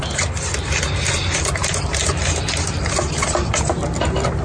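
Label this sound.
battery handling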